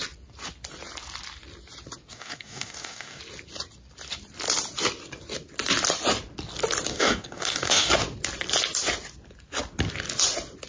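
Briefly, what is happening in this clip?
Hands kneading and stretching glossy slime mixed with clay and glitter, giving irregular sticky crackling and clicking.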